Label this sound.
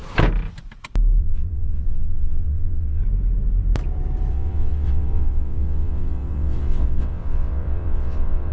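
car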